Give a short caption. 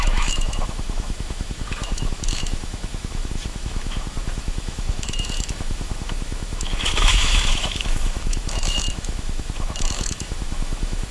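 A hooked carp splashing at the surface beside the boat in irregular bursts, a dozen or so spread through the fight. Between the splashes comes the mechanical sound of a spinning reel working, some of it a thin high whine.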